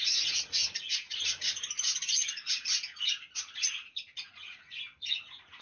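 Young budgerigars chirping and chattering: a steady stream of short, quick, high chirps from several birds.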